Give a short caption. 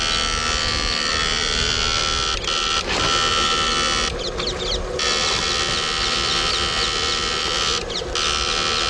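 Battery-powered electrofishing backpack unit buzzing steadily while its current is sent through two poles into the water. The buzz cuts out briefly a few times.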